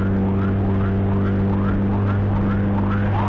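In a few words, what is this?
ambulance siren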